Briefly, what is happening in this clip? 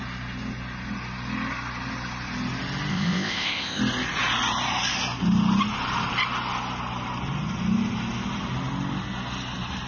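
A drift car sliding on tarmac: its engine revs up and down again and again.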